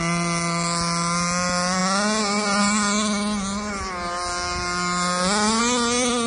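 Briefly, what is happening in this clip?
36cc two-stroke petrol engine of a large-scale RC buggy running at high revs, its pitch rising and falling as the throttle is worked.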